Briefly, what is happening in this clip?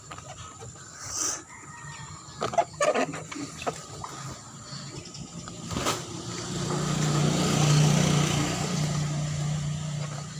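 Scattered knocks and rubbing close to the microphone.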